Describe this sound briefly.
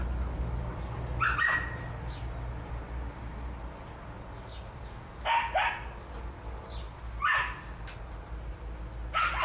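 Four short, loud animal calls.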